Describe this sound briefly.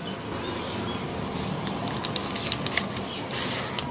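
Hands handling craft supplies on a paper surface, a clear plastic container and a blister-packed glue tube: rubbing and rustling.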